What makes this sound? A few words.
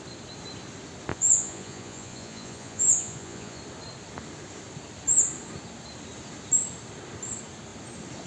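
animal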